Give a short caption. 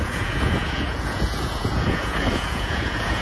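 Wind buffeting the microphone over the steady road rumble of a car driving at about 60 km/h.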